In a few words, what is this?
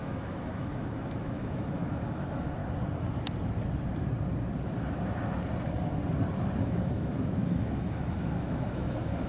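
ferry engine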